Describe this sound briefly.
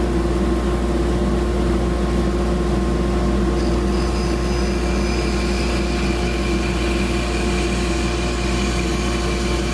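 Grizzly bandsaw running, its blade cutting through a wooden shotgun stock to take off the butt end along a marked line.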